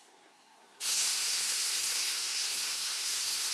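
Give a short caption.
Wood lathe turning, a cutting tool shaving the spinning wood with a steady hiss.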